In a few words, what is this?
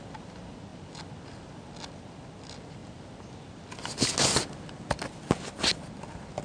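rustling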